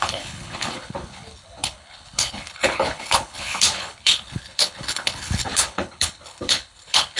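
Bread dough being worked by hand: a string of sharp, irregular slaps and taps, about two a second, starting a couple of seconds in and stopping near the end.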